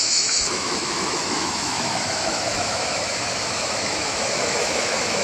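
Canyon stream water running over rocks: a steady rush. A high insect buzz fades under half a second in.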